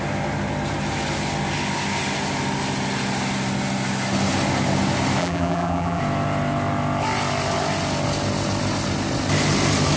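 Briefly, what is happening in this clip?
The diesel engine of a PDU 260 D brush chipper running steadily under load, with the broad hiss and rattle of branches being chipped.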